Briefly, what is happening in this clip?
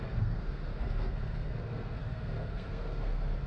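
Heavy rotator wrecker's diesel engine droning steadily in the cab while pulling a coach bus in tow.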